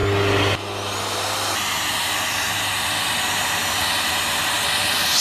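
Bosch canister vacuum cleaner running. A low hum for under a second, then a sudden change to a steady rushing hiss of suction, with a brief louder whoosh near the end.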